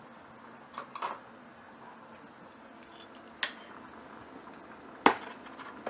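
Kitchenware clinking and knocking: a handful of separate sharp clinks of dishes and utensils, a pair about half a second in and the loudest about four and a half seconds in, over a low room background.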